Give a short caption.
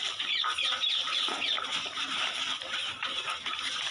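A calf munching fodder from a tub, with many short bird calls throughout, such as yard fowl.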